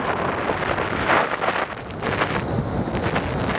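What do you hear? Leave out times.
Wind buffeting the camera's microphone in the airflow of a paraglider in flight.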